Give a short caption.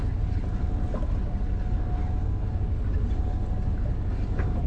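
A powered net hauler and the boat's engine running steadily as a fishing net is hauled aboard, with a low rumble, a steady whine and water splashing off the net.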